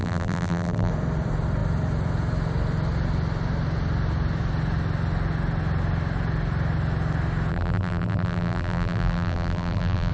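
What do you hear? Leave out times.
Heavy diesel truck engine idling steadily: a low, even rumble with a constant hum.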